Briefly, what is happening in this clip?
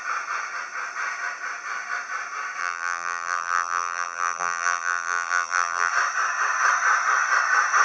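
Model train running on OO-gauge track.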